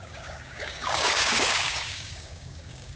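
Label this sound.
lake waves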